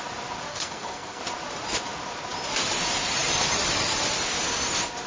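Work on the race truck's bodywork, heard from across the shop: two sharp clicks, then a steady hiss with a high wavering whine for about two seconds before it stops.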